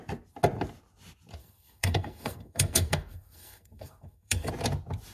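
Bolts and a metal bracket being handled and started by hand: a series of light clicks, clinks and knocks in short clusters.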